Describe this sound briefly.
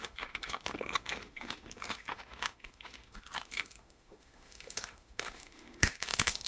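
Close-miked biting and chewing of a fried sausage dipped in cheese sauce, with crunching of the crisp skin.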